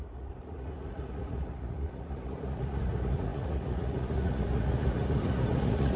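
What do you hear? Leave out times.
Colas Rail Class 37 diesel locomotive 37612 approaching at speed, its English Electric V12 engine growl building.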